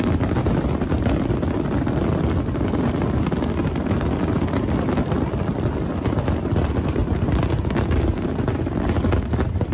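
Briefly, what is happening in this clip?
Fireworks display: many aerial shells bursting in rapid succession, a dense, unbroken run of bangs and crackling.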